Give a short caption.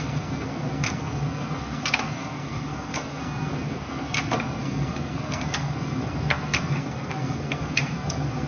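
Miele PT 5136 tumble dryer running with its door open: a steady hum from the machine, with the turning drum and the clothes tumbling inside giving irregular clicks and knocks.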